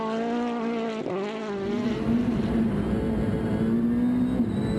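Citroën DS3 WRC rally car's turbocharged 1.6-litre four-cylinder engine revving hard at full throttle as the car goes by. About one and a half seconds in, the sound changes to the same engine heard from inside the cockpit, running high and steady over a low rumble.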